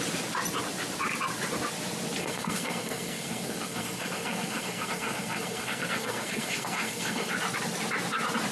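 A dog panting softly while playing, with scattered faint rustles and clicks as it mouths and paws a rock wrapped in a towel, and one sharp click near the end.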